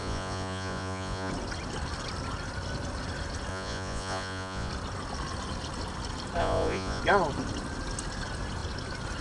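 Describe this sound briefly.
Water trickling and pouring steadily, at a moderate level.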